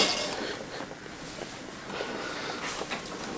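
A sudden loud clatter of hard objects at the very start, fading within about a second into faint rustling and small knocks.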